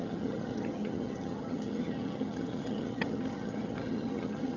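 A metal fork clicking lightly against a stemmed glass a few times, the clearest about three seconds in and again near the end, as a man eats, over a steady low hum.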